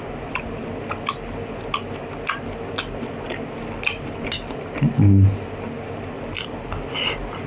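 Close-miked chewing of a mouthful of cooked carrot and an oven chip in curry sauce: soft mouth clicks about twice a second, pausing for a brief low hum from the eater a little after four and a half seconds in, then a few more clicks.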